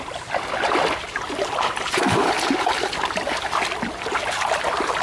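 Shallow stream water splashing and sloshing irregularly as people wade through it and a woven bamboo fish trap is pushed down into the water, with the loudest splash about two seconds in.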